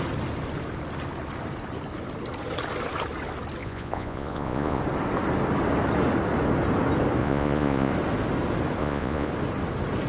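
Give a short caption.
Ocean surf washing in, a steady rush that swells and eases in slow waves.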